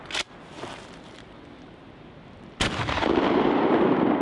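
12-gauge shotgun firing slugs: a sharp report just after the start and a louder one about three seconds in, followed by a loud lingering noise.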